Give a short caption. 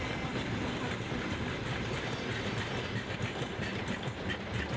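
Freight wagons of a mixed freight train (boxcars, gondolas, container flatcars) rolling past at low speed, their wheels clattering rhythmically over rail joints.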